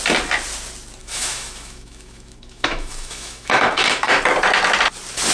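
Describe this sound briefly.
Hard objects being handled, in irregular bursts of clattering, knocks and sharp clicks with quieter gaps between, over a faint steady hum.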